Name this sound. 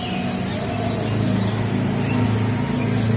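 insects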